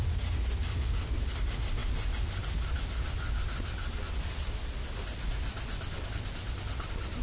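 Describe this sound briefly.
Close rubbing and scratching of a coloring medium worked back and forth over paper in continuous shading strokes, with a steady low hum underneath.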